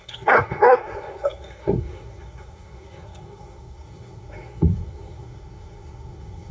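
A dog barks twice in quick succession, the two barks under half a second apart. Two dull single knocks follow, about one and a half and four and a half seconds in.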